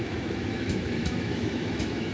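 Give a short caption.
A passenger train hauled by an E.464 electric locomotive running past on the rails: a steady rumble of wheels with scattered sharp clicks over the rail joints.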